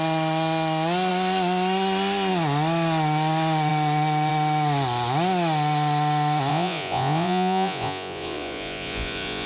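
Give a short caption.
Chainsaw cutting cherry wood.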